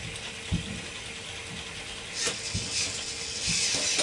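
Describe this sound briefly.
K'nex roller coaster lift running under motor power: a steady motor hum, with plastic gears and pieces clattering and ratcheting.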